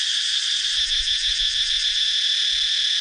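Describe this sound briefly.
Cicadas singing.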